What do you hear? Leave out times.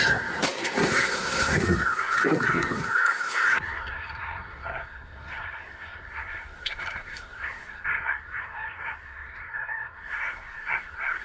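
A flock of snow geese calling without a break, a dense chorus of short, high honks.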